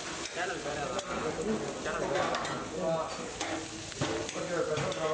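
Onions and masala sizzling on a hot flat iron dosa griddle, with a metal spatula scraping and tapping against the griddle several times.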